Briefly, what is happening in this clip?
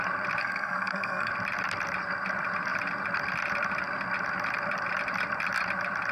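A bicycle riding along a paved path, heard through a camera mounted on its handlebars.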